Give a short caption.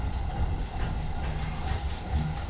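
Electric commuter train running along the line, heard from inside the front car: a steady low rumble with scattered clicks of the wheels on the rails.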